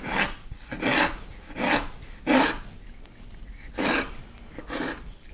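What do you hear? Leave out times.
Kitchen knife slicing soft jarred peppers into strips on a wooden cutting board.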